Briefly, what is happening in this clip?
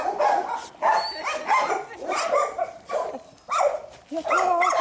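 Several dogs, puppies among them, barking, yipping and whining at close range, their calls overlapping.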